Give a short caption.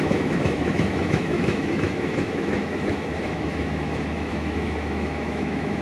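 Air-conditioned coaches of the Garib Rath Express passing at speed.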